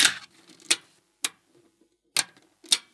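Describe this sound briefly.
Small magnetic balls clicking sharply as strips of them are snapped together and pressed onto a wall. Longer stretches of rubbing and scraping come as the balls slide against each other and the tabletop.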